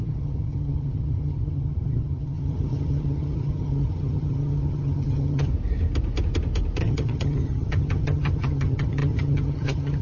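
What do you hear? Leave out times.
Tunnel car-wash machinery and the idling car, heard from inside the cabin: a steady low rumble.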